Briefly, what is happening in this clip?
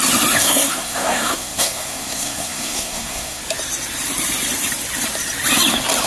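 Traxxas Rustler XL-5 RC truck driving off-road: its brushed electric motor whining as it runs.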